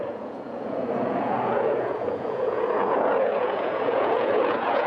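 Jet engine noise of a Saab JAS 39 Gripen fighter flying a display pass, dipping briefly about half a second in and then building again, with a faint rising whine above it.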